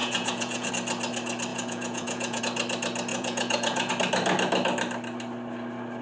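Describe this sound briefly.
A 1981 Delta 12-inch wood lathe's motor hums steadily while a turning tool cuts the face of a spinning spalted maple blank. The cuts come in long stretches of scraping noise with four short breaks where only the motor hum is left.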